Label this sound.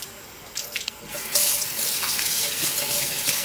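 faucet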